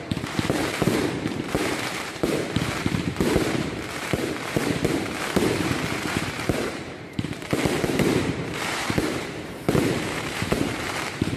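Aerial fireworks bursting overhead: an uneven, rapid string of sharp bangs with dense crackling between them.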